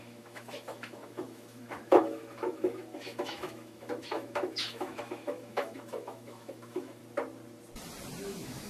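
A cat making a quick, irregular string of short chirping calls, several a second, over a faint steady hum. Near the end the sound cuts to a steady hiss.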